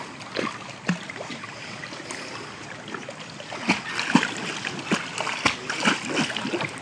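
Water splashing as dogs paddle and swim: a few single splashes about half a second in, then a quick, irregular run of sharper splashes in the second half.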